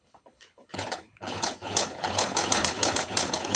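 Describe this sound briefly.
Domestic electric sewing machine stitching a seam.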